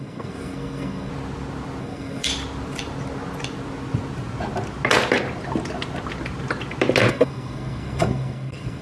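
Kitchen scissors snipping raw starch-coated chicken, a few sharp clicks and snaps of the blades, the loudest about halfway through and again a couple of seconds later. Near the end, light knocks as pieces are pushed off a plate into an empty frying pan with a wooden spoon, over a steady low hum.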